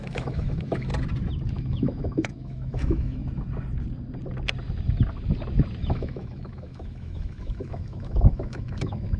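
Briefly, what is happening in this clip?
Scattered knocks and clicks of gear being handled aboard a fishing kayak, over a low steady rumble.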